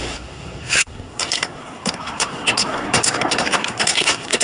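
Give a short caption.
Hands squeezing, folding and stretching slime.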